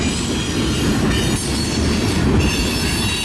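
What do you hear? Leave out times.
Freight cars of a Canadian National manifest train rolling past: a steady, loud rumble of steel wheels on rail. A high-pitched wheel squeal rises and fades several times.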